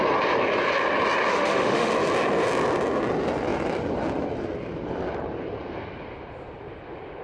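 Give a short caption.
Royal Netherlands Air Force F-16 fighter jet flying a display pass, its turbofan engine a loud rushing noise.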